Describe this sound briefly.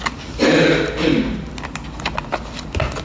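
Small packaged items being handled and set down on a table.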